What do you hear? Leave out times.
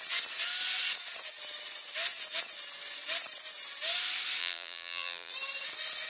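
Gasless flux-core wire MIG welding in short stitches.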